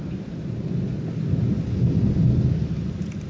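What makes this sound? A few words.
thunder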